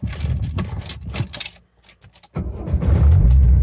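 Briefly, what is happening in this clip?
Scattered clicks and jangles of keys at the ignition of a 1970 Renault 16 TS.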